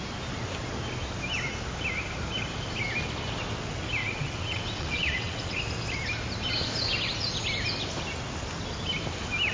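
Birds calling and singing, a long run of short, quick chirps with bending pitch, over a low, steady background noise.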